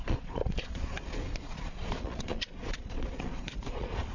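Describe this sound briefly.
Close-up crunching and chewing of soft, powdery freezer frost, a dense run of small crisp crackles as it is bitten and chewed.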